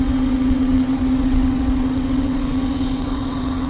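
A steady hum at one constant low pitch, unchanging throughout, over faint outdoor background noise.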